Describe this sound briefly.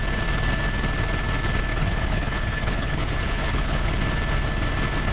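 Steady engine drone heard inside the cabin of a small aircraft in flight.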